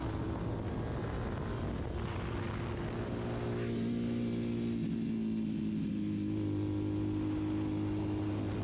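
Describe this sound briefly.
Motorcycle engine heard from on board at track pace, its pitch rising and falling repeatedly as the rider accelerates and backs off, with a steady rush of wind.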